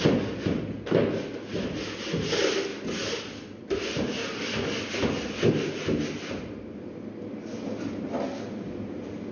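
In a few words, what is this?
drywall scraping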